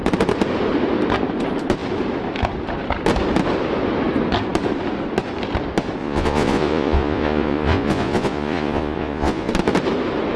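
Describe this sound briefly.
Aerial firework shells bursting in quick succession: a dense, unbroken run of bangs and crackling.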